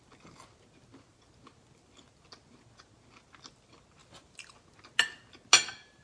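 Close-miked chewing of turkey bacon, many small mouth clicks and smacks. About five seconds in come two sharp clinks of a metal fork on a plate, the second with a short ring.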